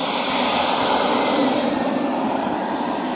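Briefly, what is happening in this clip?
Small jet turbine of a Freewing F-22 RC model jet running as the plane taxis, a whine that rises and falls with the throttle over a steady rushing hiss.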